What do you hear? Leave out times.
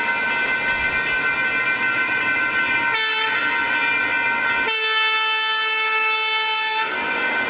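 Railroad crossing bells ringing steadily while a train horn sounds the grade-crossing signal: long, long, short, long.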